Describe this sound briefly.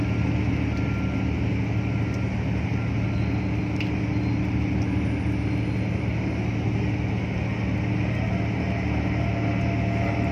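Steady drone of marine diesel machinery: a low hum at a constant pitch that neither rises nor falls.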